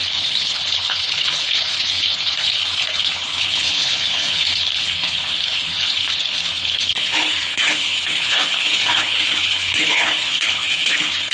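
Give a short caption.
Sliced onions and green chillies frying in hot oil in a wok.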